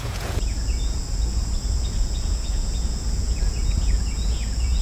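Steady high-pitched insect chorus, with short bird chirps scattered through it. A brief rustle sounds in the first half second.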